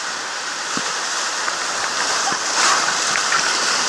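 Whitewater rapid rushing around a boat in the middle of it, a steady roar of water with a brief louder splash of waves about three seconds in.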